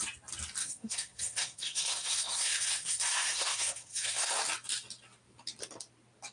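Foil wrapper of a Topps Stadium Club Chrome baseball card pack crinkling and tearing as the pack is ripped open by hand. A few light clicks follow near the end as the cards are handled.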